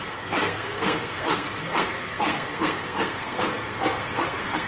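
Exhaust beats of a replica Baldwin 2-6-2T narrow-gauge steam tank locomotive working under steam, a regular chuffing of about two to three beats a second that quickens slightly.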